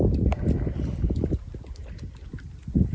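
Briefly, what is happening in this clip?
Wind buffeting the microphone.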